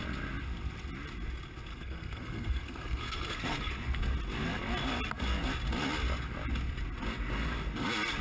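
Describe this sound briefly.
Dirt bike engine revving up and down through the gears under racing load, with three louder bursts of throttle.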